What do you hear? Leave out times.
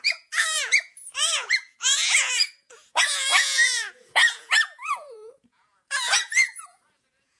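A baby squealing and giggling in many short, high-pitched bursts with brief pauses between them.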